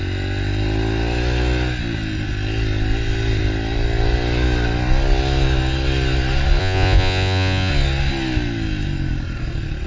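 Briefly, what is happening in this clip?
Dirt bike engine running under way, its revs rising and falling again and again as the throttle opens and closes.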